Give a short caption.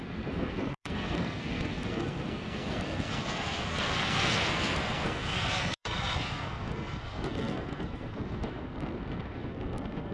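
Boeing 787 Dreamliner's Rolls-Royce Trent 1000 turbofans at takeoff thrust on the takeoff roll.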